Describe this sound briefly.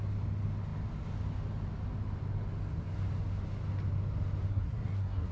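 A steady low engine hum with wind noise on the microphone.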